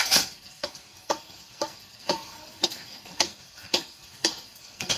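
Metal-on-metal clinks, about two a second, each with a short ring, as a stainless steel colander is tapped against a stainless steel mixing bowl to knock cooked macaroni out of it.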